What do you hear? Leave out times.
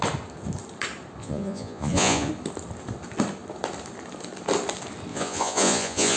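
Clear plastic wrapping crinkling and rustling as it is pulled and torn off a helmet, in irregular crackles with a few sharp snaps.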